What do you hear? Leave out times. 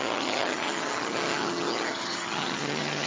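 Several race car engines revving together, each one's pitch climbing and dropping again and again as the cars accelerate out of the turns and slow into them.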